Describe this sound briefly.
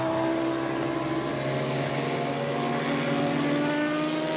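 Historic single-seater racing car's engine accelerating hard, its pitch climbing and dropping back sharply at each upshift, several times over.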